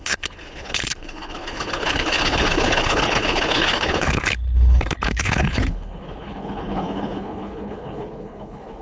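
Metal rattling and clattering of a DIY railroad speeder on the rails, growing louder to a peak and then fading. It opens with a few sharp clicks and has a heavy low thump partway through.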